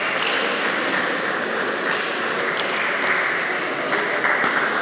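Table tennis balls clicking sharply off bats and table at irregular intervals, over a steady background hubbub of a busy hall.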